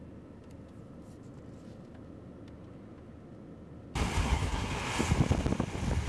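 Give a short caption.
Road and wind noise from a car driving at speed, heard from inside the car.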